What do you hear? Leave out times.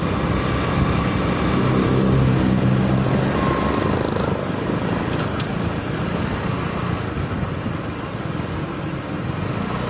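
A vehicle's engine running as it drives along a road, heard from on board, with steady road and wind noise.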